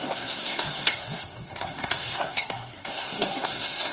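A metal ladle stirring a tomato, onion and garlic mixture frying in a steel pot. The ladle clicks and scrapes against the pot over a steady sizzle.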